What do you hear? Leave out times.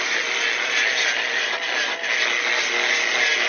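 Ryobi variable-speed right-angle power tool spinning a rotary brush against cedar logs, stripping the wood with a steady, loud whine.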